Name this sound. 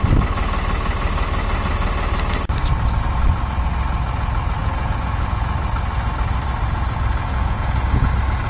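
tractor engine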